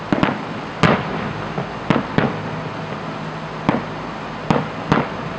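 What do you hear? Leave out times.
Fireworks display: about ten sharp bangs of firework shells going off at irregular intervals, some in quick pairs, each trailing off in a brief echo. A steady low hum runs underneath.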